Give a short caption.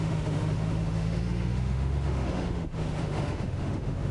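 Jeep Grand Cherokee WJ's engine working under load while crawling off-road.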